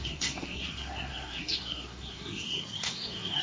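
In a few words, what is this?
hoe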